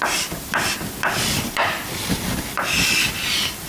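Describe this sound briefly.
Chalk on a blackboard: sharp taps and short scratchy strokes as lines are drawn.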